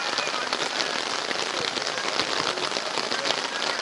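Rain pattering steadily close to the microphone: a dense run of small drop ticks.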